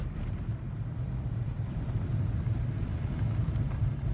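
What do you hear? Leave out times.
Car driving on a gravel road, heard from inside the cabin: a steady low engine hum under a constant wash of road and tyre noise.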